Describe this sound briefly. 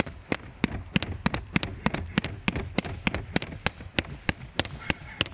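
Rattan Kali sticks repeatedly striking a torso-shaped striking dummy in alternating double-stick circular strikes.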